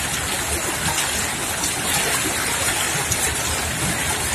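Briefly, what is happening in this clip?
Small stream running high with spring snowmelt and rain water, flowing and splashing over shallow riffles in a steady, even rush.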